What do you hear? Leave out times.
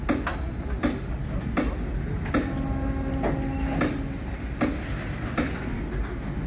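Train of loaded flat wagons rolling slowly past.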